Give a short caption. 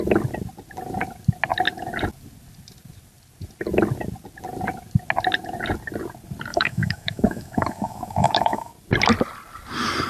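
Underwater noise picked up by a camera in rough surf water: scattered crackling and clicking.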